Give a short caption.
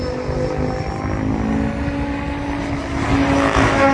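SAB Goblin RC helicopter in flight: its rotor and motor make a tonal hum that slides up and down in pitch as it manoeuvres.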